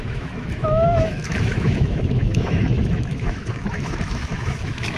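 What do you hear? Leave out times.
Wind buffeting the microphone over moving water.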